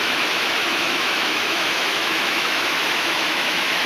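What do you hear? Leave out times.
Small waterfall cascading into a rocky mountain stream: a steady, even rush of falling and flowing water.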